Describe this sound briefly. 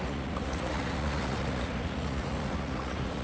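Ocean surf breaking and washing up the beach, a steady rushing noise, with wind buffeting the microphone.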